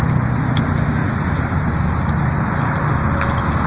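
Steady road traffic noise from passing cars, an even low rumble and hiss with no single event standing out.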